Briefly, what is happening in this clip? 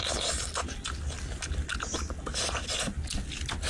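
A man chewing and smacking his lips while eating grilled meat in chili sauce, in irregular wet clicks and smacks. It opens with a short voiced sound that rises and falls in pitch.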